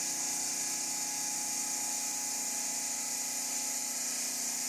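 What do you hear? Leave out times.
2003 Marmo Elettromeccanica Dynamica monobloc bridge saw cutting a stone slab with its diamond blade. It makes a loud, steady high hiss with a running hum of tones beneath that drift slowly in pitch.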